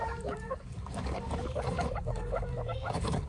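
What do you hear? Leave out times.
Guinea pigs making a quick series of short, soft squeaking notes, with rustling in wood-shaving bedding as they move about.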